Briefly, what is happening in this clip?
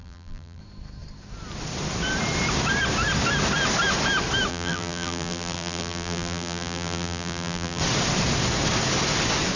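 Water rushing and splashing past a moving boat, with wind.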